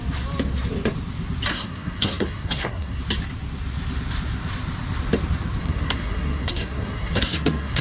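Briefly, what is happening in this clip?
Busy buffet restaurant ambience: a steady low rumble with frequent sharp clinks of dishes and utensils.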